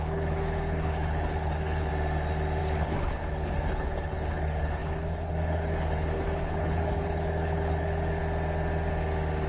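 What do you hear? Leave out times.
Hyundai mini excavator's diesel engine running steadily under throttle while the bucket digs into a dirt bank, with an occasional knock.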